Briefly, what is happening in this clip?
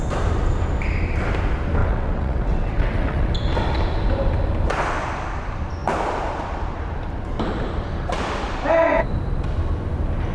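Badminton rally.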